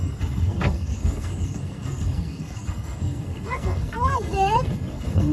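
Low, steady rumble of wind on the microphone and water around a small plastic boat out on a lake, with a brief high-pitched voice calling about three and a half seconds in.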